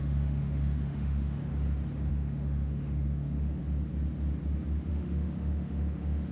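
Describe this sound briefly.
Large diesel engine of a fishing boat passing through the inlet: a steady low, evenly pulsing throb.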